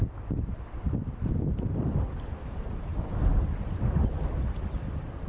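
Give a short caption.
Wind buffeting the microphone in irregular gusts, over the rush of flowing floodwater.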